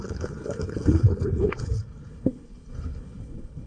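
Muffled, faint underwater ambience: water moving against a camera housing as a low, uneven rumble, with a short click about two and a half seconds in.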